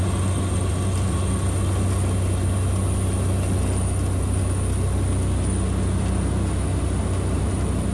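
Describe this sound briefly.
Cabin noise of a Cessna 208 Grand Caravan's single Pratt & Whitney PT6A turboprop at takeoff power during the takeoff roll and liftoff.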